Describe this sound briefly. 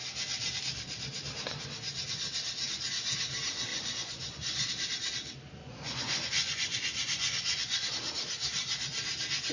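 Crushed eggshell and charcoal grit being rubbed through a sieve by hand, a dry scraping in quick, even strokes.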